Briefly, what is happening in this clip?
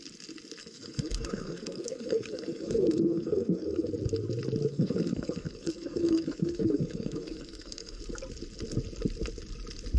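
Underwater sound picked up by a submerged camera over a coral reef: muffled water movement against the camera with a steady crackle of small clicks.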